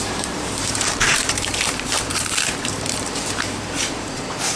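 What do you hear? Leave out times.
Long knife slicing through a skin-on block of bluefin tuna loin on a plastic cutting board: a run of short crackling, tearing sounds.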